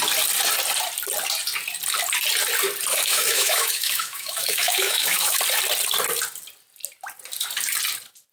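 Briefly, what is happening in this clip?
Wet floor cloth being rinsed and wrung out over a bucket.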